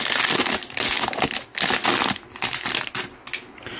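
Plastic wrapper of a baseball card pack crinkling and tearing as it is ripped open by hand, in irregular crackles that fade after about two seconds.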